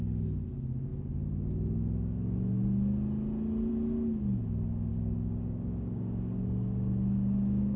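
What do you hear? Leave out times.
2017 Ram 1500's 5.7-litre Hemi V8 with an MBRP high-flow replacement muffler, heard from inside the cab while accelerating hard through the gears. Cylinder deactivation (MDS) is locked out, so it runs on all eight cylinders. The engine note climbs.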